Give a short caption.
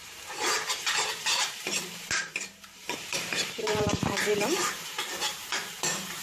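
Steel spoon stirring and scraping curry-leaf paste frying in oil in a black wok: a steady sizzle broken by many quick scrapes and clicks of the spoon against the pan.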